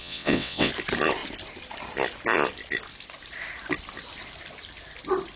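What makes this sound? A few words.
pig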